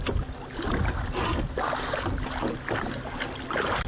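Wind buffeting the microphone over choppy water, with a few sharp knocks. About four seconds in comes a loud splash as a musky thrashes in the landing net beside the boat.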